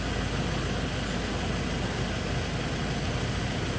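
Steady faint background hum with no distinct sounds in it, the ambient noise of an outdoor interview during a pause in speech.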